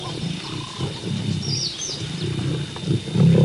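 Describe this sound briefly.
Lions growling in irregular low bursts over the whole stretch.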